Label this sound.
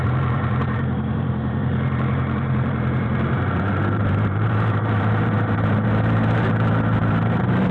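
aircraft engine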